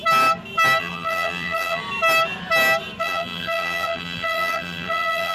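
Vehicle horn honking in a quick rhythmic series of short toots, about a dozen on one steady pitch, the last few held a little longer: celebratory honking.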